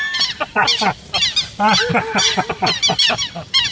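Southern lapwings giving harsh alarm calls, rapid series of short repeated notes with a brief lull a little over a second in: the birds defending their nest against a person close by.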